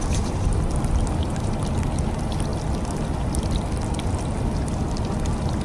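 Water gurgling and sloshing against the side of a small boat's hull, over a steady low rumble.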